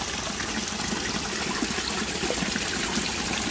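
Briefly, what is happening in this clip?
A thin stream of water falling from an overhanging earth bank and splashing steadily into a shallow pool.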